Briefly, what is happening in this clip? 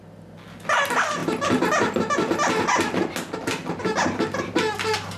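Rubber chicken squeaky toy squawking over and over as a small dog chews and squeezes it in its mouth, in long runs of rapid squeaks broken by short pauses.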